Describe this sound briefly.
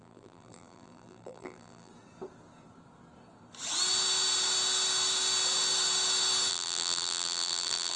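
Bosch Professional drill running at steady speed as its bit bores a hole through the base of a terracotta clay pot.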